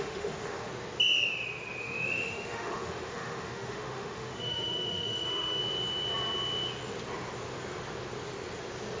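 Departure whistle on the train platform: a short, loud, shrill blast about a second in, then a long steady whistle tone lasting about two seconds near the middle, over a steady low hum.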